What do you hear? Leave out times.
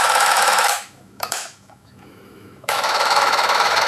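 Revue Cine S/8 Super 8 camera running.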